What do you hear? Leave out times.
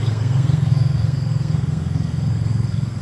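Low, steady rumble of a motor vehicle engine running nearby, slowly fading.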